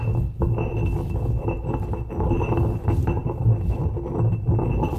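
Light repeated clinks over a steady low hum and a faint high steady tone, starting abruptly.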